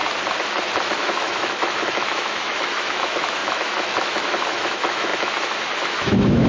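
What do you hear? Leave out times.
Thunderstorm: rolling thunder over steady rain.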